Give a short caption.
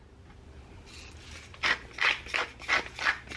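Hand-twisted pepper mill grinding pepper into a soup pot.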